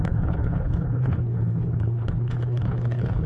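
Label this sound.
ATV engine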